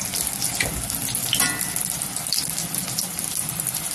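Besan-battered curry leaves deep-frying in hot oil in an aluminium kadai: steady sizzling with many small crackles.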